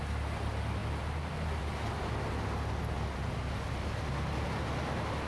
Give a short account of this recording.
sound of the waves, Traffic Sound, On the coast, Zoom H2n MS +XY